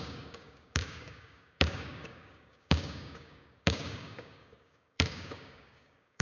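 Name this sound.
basketball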